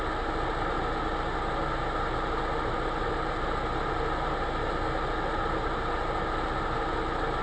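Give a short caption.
Car engine idling steadily, heard from inside the cabin while the car stands still.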